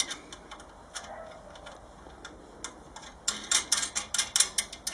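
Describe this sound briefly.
Metal parts of a home-built steel cut-off saw's clamping vise being moved and adjusted by hand, with no motor running.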